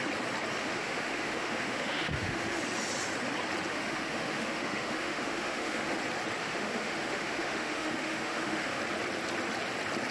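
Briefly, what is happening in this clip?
Steady rushing of a stream.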